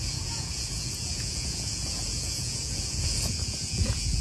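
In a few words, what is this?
rooster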